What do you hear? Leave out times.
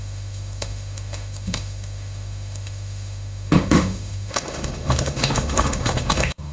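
A wooden spoon stirring a thick, simmering mix of diced apples and cranberries in a stainless steel pot.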